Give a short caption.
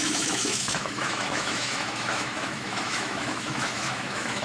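Tap water running from a faucet into a plastic bowl of sticky rice as hands rub and swish the grains to rinse them.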